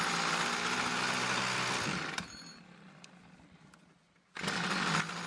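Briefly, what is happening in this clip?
Ryobi RBC3046YE petrol strimmer's two-stroke engine being pull-started.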